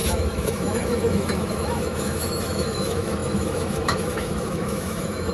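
Steady mechanical drone with a few faint sharp clicks.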